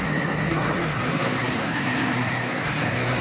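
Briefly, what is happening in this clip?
Engine of a portable bandsaw sawmill running steadily under load as the band blade saws boards from a cedar cant.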